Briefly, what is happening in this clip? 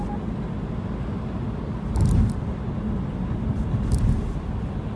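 Car driving on a road: a steady low rumble of engine and road noise.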